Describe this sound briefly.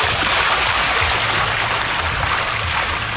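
Water trickling and lapping against a kayak's hull as it moves over calm water.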